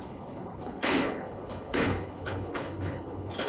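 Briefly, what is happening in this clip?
Sharp metallic clicks and knocks from hand work on the bicycle's rear hub, cassette and derailleur.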